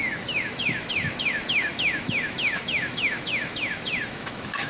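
A bird singing a fast run of about fourteen downslurred whistled notes, roughly three a second, stopping about four seconds in. A sharp click follows near the end.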